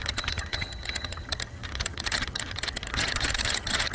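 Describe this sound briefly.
Bicycle riding over a loose gravel track: tyres crunching on stones and the bike rattling over the bumps, with wind rumbling on the microphone.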